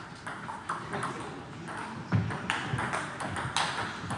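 Table tennis balls clicking sharply on a table and bats: a few evenly spaced bounces about twice a second at first, then scattered clicks, with a few dull low thuds in the middle.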